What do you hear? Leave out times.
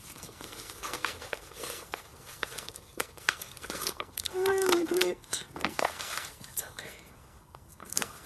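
Paper sticker sheets rustling, with many short irregular crackles as stickers are peeled from their backing and pressed onto notebook pages.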